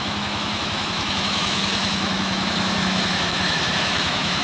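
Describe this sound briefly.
Road traffic: motorbike and car engines running and passing. The sound is steady and broken by two abrupt cuts.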